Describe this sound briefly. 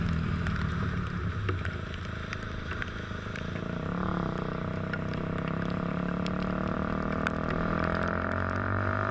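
Dirt bike engine running under way on a wet road, its pitch rising and falling with the throttle.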